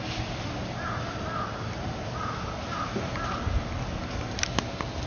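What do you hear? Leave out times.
An animal calling: a few short, wavering calls in two groups.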